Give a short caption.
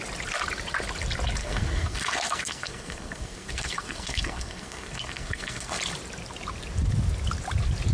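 Shallow water trickling and sloshing, with scattered small splashes and clicks.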